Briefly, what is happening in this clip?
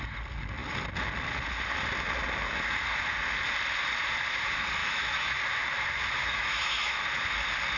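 Freefall wind rushing over a skydiver's camera microphone: loud, steady noise.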